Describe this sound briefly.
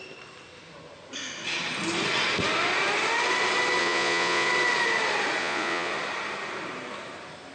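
A motorised stunt winch hauling a performer on a wire line.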